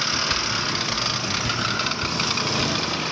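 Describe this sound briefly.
Small 50 cc two-stroke mini dirt bike engine running steadily at idle, the bike standing still.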